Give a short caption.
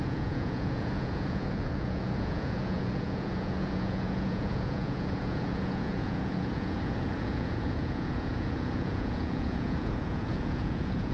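Steady rushing wind and road noise on a GoPro mounted on the front of a BMW R1250 GS Adventure motorcycle at cruising speed, with the even hum of its boxer-twin engine underneath.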